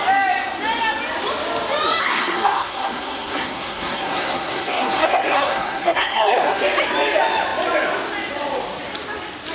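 Indistinct shouting and calling from many young voices, water polo players and poolside spectators, in an indoor swimming pool hall.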